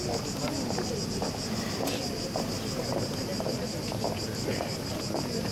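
Marching footsteps, high heels clicking irregularly on asphalt several times a second, over a steady, pulsing high chirring of insects.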